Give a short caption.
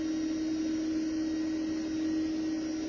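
Bee vacuum running steadily with a constant hum, sucking live honey bees off exposed comb through its hose.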